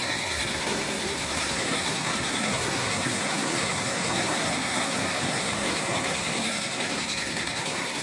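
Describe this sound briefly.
Two-colour printing kitchen-towel and maxi-roll making machine running: a steady mechanical whirr of rollers, drive motors and paper web feeding through, with a thin high steady whine over it.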